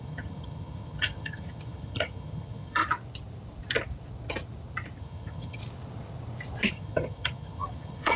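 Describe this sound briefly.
White-tailed deer feeding at food bowls: faint, irregular clicks and crunches over a steady low hum.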